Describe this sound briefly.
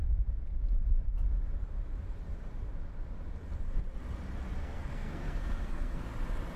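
Suburban road traffic heard while riding a bicycle along the road edge: a steady low rumble of wind and road noise.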